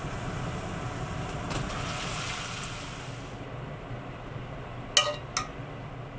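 Steady low hum, with a short hiss about one and a half seconds in, then two sharp clinks with a short ring about half a second apart.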